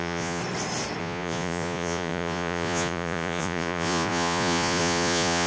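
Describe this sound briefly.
Two people eating noodles: steel spoons scraping and clicking on steel plates, with slurping and chewing.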